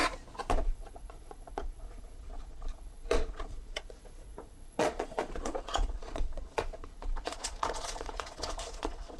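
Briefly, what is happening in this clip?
Trading-card boxes and packs being handled on a tabletop: several sharp knocks as boxes and stacks of packs are set down, and plastic-foil pack wrappers crinkling and tearing open.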